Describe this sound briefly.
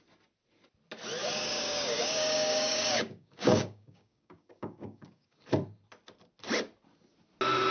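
Bosch cordless drill-driver driving screws into wood.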